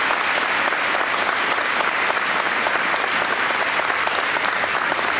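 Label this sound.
applause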